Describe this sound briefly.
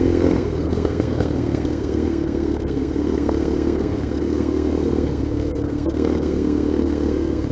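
Dirt bike engine under way.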